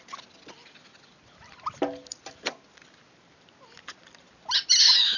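A few faint clicks and small taps, with a sharper click carrying a brief short tone a little past one and a half seconds in. Near the end comes a loud hissing whoosh lasting about a second.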